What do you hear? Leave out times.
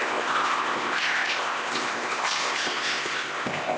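Hockey skate blades scraping and hissing across the ice, with scattered sharp clicks of sticks and pucks.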